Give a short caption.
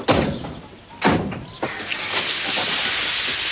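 A few sharp knocks and thuds.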